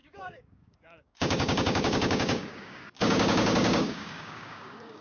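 M240B 7.62 mm belt-fed machine gun firing two bursts, each about a second long: the first starts about one and a half seconds in, the second about three seconds in. Each burst leaves a fading echo behind it.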